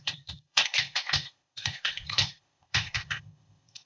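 Typing on a computer keyboard: irregular keystrokes in short runs with brief pauses between them.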